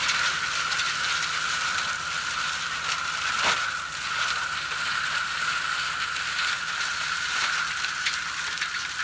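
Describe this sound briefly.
Fendt 936 tractor's six-cylinder diesel engine running steadily under load while an FAE forestry mulcher's rotor spins with a steady high whine, shredding brush with scattered sharp cracks and snaps of wood.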